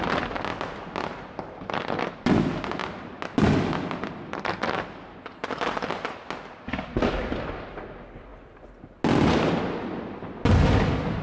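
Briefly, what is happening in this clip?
Aerial firework shells bursting in a rapid, irregular series of sharp bangs, each trailing off in an echoing rumble, with clusters of smaller cracks in between.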